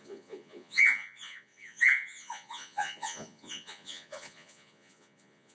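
A small dog giving high-pitched yelps: two loud ones about a second apart, then a string of quieter, shorter ones that die away by about four and a half seconds in.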